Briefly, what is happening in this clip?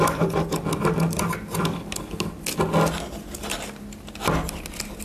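Plastic parts of a Transformers Studio Series Starscream action figure rubbing, scraping and clicking as it is handled and twisted through its transformation. The rubbing goes on throughout, with many small sharp clicks of joints and tabs.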